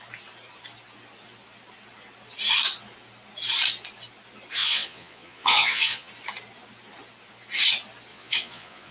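Hands scraping and rubbing at a small object, a series of short rough strokes about a second apart, beginning about two and a half seconds in.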